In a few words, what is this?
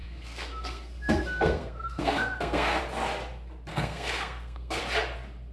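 trowel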